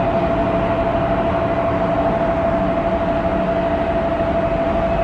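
Distant jet airliners at the airport: a steady, even rumble with a constant whine running through it.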